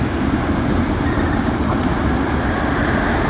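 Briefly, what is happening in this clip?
Steady road traffic, cars passing continuously.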